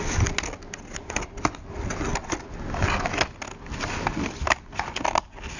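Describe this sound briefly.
Plastic and cardboard packaging of a Nerf blaster box being cut with scissors and handled: irregular crinkling and rustling broken by sharp clicks and snips.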